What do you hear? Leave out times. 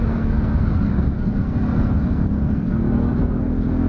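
ATV engine running steadily under way.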